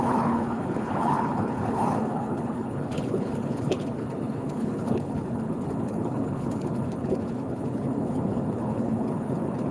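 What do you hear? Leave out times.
A car driving along a road.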